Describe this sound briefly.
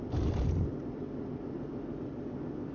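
Steady road and engine drone inside a moving car's cabin.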